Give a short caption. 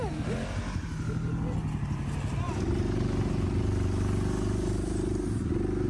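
Quad bike (ATV) engine running as it is ridden slowly over rough grass, its note shifting up and down with the throttle.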